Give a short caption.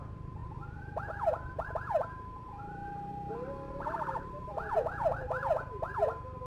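Emergency sirens in a moving ambulance escort convoy: a two-tone hi-lo wail alternates with clusters of quick, falling-pitch chirps several times.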